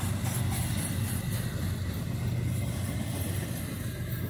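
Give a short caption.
Double-stack intermodal well cars rolling past close by: steel wheels rumbling on the rails with scattered clicks.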